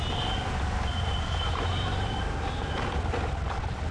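Steady low rumble of motor traffic on a busy road, with a thin high whine that sounds twice, each time for a second or so.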